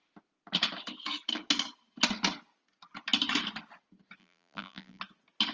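Instant Pot lid being fitted and twisted on the pot, scraping and rattling against the rim in a series of short bursts.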